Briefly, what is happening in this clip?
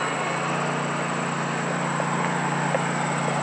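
Steady high-pitched insect chorus over a low, even hum, with a few faint ticks late on.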